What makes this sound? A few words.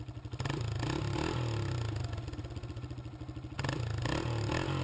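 dirt bike engine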